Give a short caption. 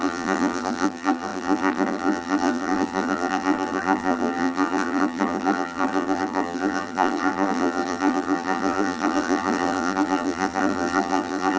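Mountain bike rolling fast over a bumpy, leaf-covered dirt forest track: steady tyre rumble with constant irregular rattling and clattering from the bike as it runs over the rough ground.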